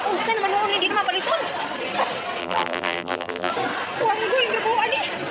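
Conversation: several voices talking over one another, with a hum of other diners' chatter behind.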